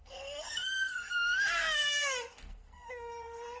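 A child crying in three long, high-pitched wails: the first rises, the loudest falls away, and the last is held steadier.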